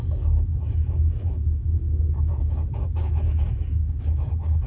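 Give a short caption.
Pencil scratching on sketchbook paper in quick, irregular strokes while drawing, over a low steady hum.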